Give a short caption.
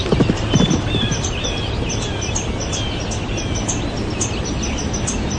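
Horse hooves galloping.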